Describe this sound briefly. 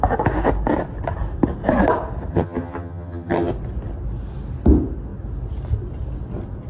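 Hands handling jewelry packaging: a bottle and cardboard gift boxes being lifted, turned and set down.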